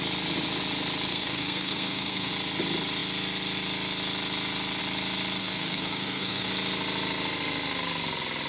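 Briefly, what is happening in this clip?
Stuart Double 10V twin-cylinder model steam engine running fast on compressed air: a loud, steady hiss of air over a steady mechanical hum.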